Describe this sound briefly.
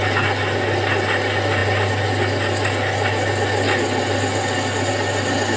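Metal lathe turning slowly with a twist drill cutting through a metal block, a dense grinding cutting noise over the steady motor hum.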